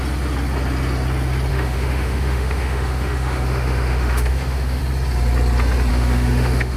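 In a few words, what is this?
diesel engine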